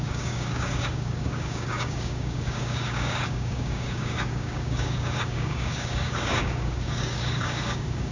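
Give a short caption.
Wooden pencil scratching on paper in many short, faint strokes as small spots are drawn.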